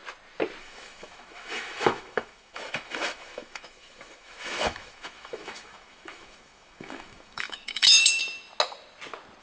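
Objects being handled: a run of short clicks, knocks and rustles, with one sharp ringing clink about eight seconds in as the loudest sound.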